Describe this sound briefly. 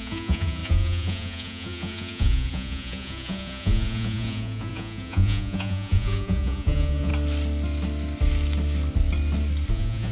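Onions and green beans sizzling in hot oil in an enamelled cast-iron pot while being stir-fried, a wooden spoon scraping and stirring through them with small clicks and knocks.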